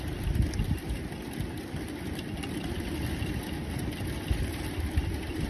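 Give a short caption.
Thunderstorm.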